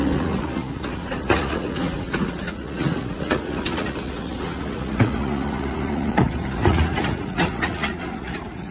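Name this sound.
garbage truck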